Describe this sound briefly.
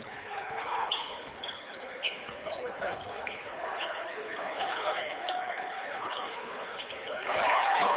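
Live sound of a basketball game in an arena: a ball bouncing and sneakers squeaking on the hardwood under distant voices.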